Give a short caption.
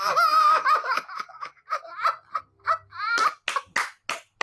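A man's long, high-pitched scream of excitement.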